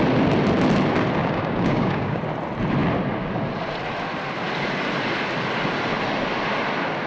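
Building implosion: demolition charges go off with a sudden loud blast about a third of half a second in, followed by several more cracks and then the long, slowly fading rumble of the multi-storey building collapsing.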